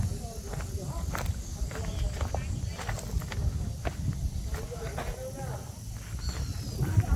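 Indistinct voices of several people talking at a distance, with scattered sharp clicks and knocks over a steady low rumble.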